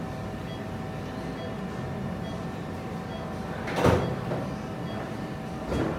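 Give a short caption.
Steady hum of operating-room equipment.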